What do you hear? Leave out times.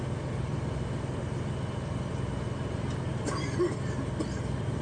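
Fire engine running steadily while pumping water through charged hose lines, a constant low engine hum.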